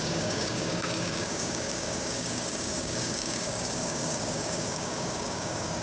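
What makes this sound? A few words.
sizzling meat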